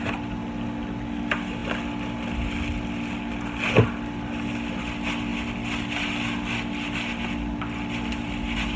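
Steady low hum of room noise, with a few faint clicks and one sharper knock about three and a half seconds in as a cardboard eyeshadow palette is handled and closed.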